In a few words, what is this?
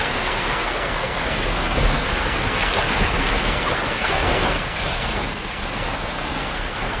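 noise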